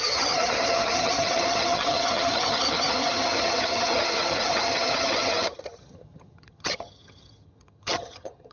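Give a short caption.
Makita 40V XGT GPH01 brushless hammer drill-driver driving a large self-feed bore bit into wet lumber.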